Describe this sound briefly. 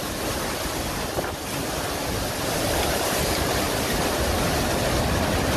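Derecho winds and driving rain: a steady storm rush that swells and eases in gusts, with wind buffeting the phone's microphone.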